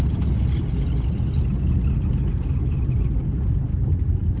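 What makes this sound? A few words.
car engine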